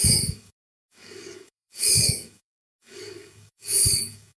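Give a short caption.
Plastic food packaging rustling and crinkling as it is handled.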